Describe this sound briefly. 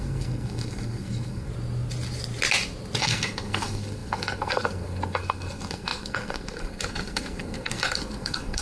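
Plarail plastic toy-train parts being handled: scattered light clicks and clatter of hard plastic pieces, with a few sharper knocks and some crinkling of a plastic bag.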